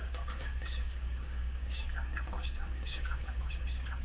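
A man faintly whispering a prayer in short breathy syllables, over a steady low hum.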